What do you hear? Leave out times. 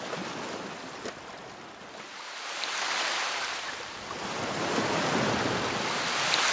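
Rain falling: an even hiss with scattered drop ticks.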